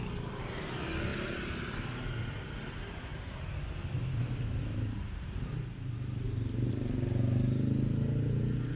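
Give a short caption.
Street traffic: cars, taxis and motorbikes passing close by with their engines running.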